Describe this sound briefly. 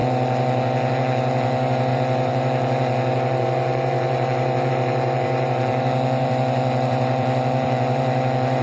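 Paratrike's propeller engine running steadily in flight.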